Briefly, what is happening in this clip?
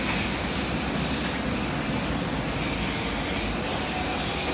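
Steady machine noise with a strong hiss, unchanging throughout.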